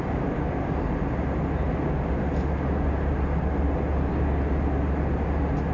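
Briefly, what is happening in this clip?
Steady cabin noise of an Airbus A320 in flight: a constant low drone of engines and airflow heard from inside the passenger cabin.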